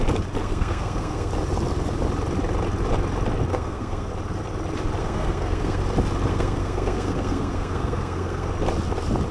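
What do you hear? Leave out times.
Scooter engine running at low road speed, picked up by an action camera's built-in microphone along with wind and road noise. A few short knocks come through along the way.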